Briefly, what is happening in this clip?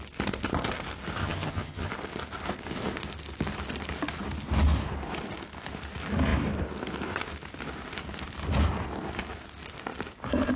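Hands crushing and squeezing crumbled gym chalk and its loose powder: a dense, soft crunching and crackling, with a few dull thumps as the hands press down into the pile.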